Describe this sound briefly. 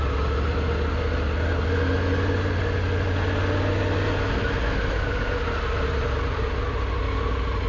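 Triumph Tiger 900 GT's three-cylinder engine running under way, its note rising and falling slowly with the throttle over a heavy, steady low rumble.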